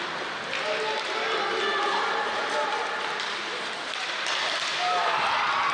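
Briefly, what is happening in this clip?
Ice hockey game in an arena: puck and stick knocks over the murmur of spectators.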